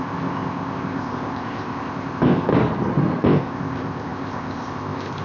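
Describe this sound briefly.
Distant aerial firework shells bursting.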